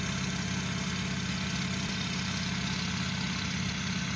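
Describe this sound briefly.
Military vehicle and aircraft engine noise in abruptly cut segments.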